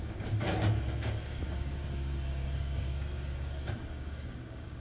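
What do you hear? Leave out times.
Komatsu hydraulic excavator's diesel engine running steadily under digging load, with occasional sharp knocks and scrapes of the bucket on soil and rock.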